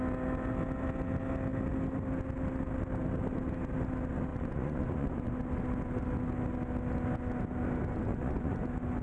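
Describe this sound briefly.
Honda CB600F Hornet's inline-four engine running at a steady highway cruise, its pitch holding nearly constant, under a constant rush of wind and road noise.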